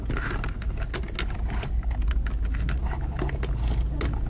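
Irregular light clicks and taps of small plastic parts being handled, as a dashcam and its hardwire cable are fiddled with to get the camera to switch on. A low steady hum runs underneath.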